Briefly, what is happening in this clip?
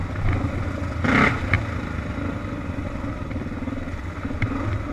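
Off-road dirt bike engine running steadily at trail pace, with scattered sharp knocks and rattles as the bike jolts over the rough dirt trail.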